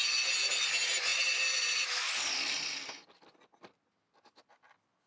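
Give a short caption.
Angle grinder grinding the rusty steel of an old woodworking tool, a steady hiss of abrasive on metal over the motor's whine.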